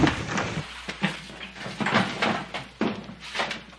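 A string of irregular light knocks and clatters in a room, fading in and out, with a man's grunt trailing off at the start.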